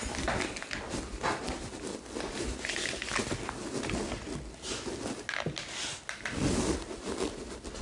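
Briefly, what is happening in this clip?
Footsteps and handling noise: scattered knocks, taps and rustles as studio lighting gear is moved about.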